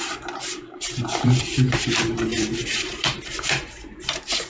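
A vinyl record's paper inner sleeve being handled: the paper rustles and scrapes, with a run of short, sharp swishes in the second half.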